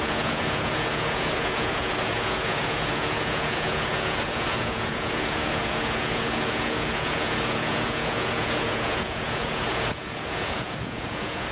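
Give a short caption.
Diesel locomotive at the head of a double-stack container train, its engine running with a steady low drone under rumbling noise as the train rolls slowly closer.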